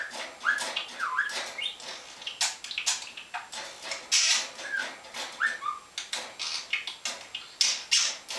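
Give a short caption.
Budgerigar chattering: a busy, unbroken stream of sharp clicks, chirps and short warbled whistles.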